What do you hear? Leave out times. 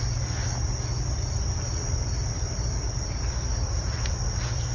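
Crickets trilling in a steady, continuous high-pitched chorus, over a steady low hum.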